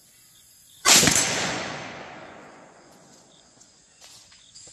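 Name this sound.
rifle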